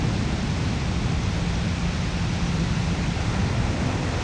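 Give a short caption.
Steady rushing wind noise on the camera microphone, with a ragged rumble in the low end and no breaks or swells.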